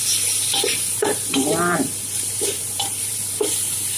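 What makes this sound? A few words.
spatula stirring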